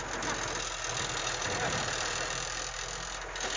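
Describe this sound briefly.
A vehicle's engine running steadily while under way.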